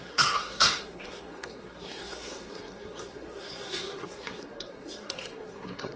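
A metal spoon against a white soup bowl, with two louder short scrapes about half a second in, then soft eating sounds and small clicks over a steady low hum.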